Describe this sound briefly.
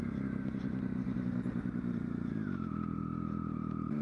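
Triumph Street Triple's inline-three engine running under way with heavy wind noise.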